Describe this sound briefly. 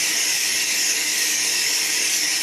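Sawmill machinery running steadily: a loud, even hiss with a few faint steady hum tones beneath it, unchanging throughout.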